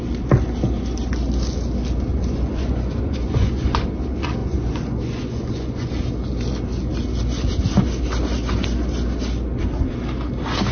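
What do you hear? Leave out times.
Hands in a thin plastic glove rubbing seasoning into a whole raw tilapia on a plastic cutting board: soft rubbing and glove crinkling, with a few light knocks as the fish is handled.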